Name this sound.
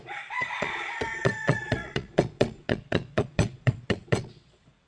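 machete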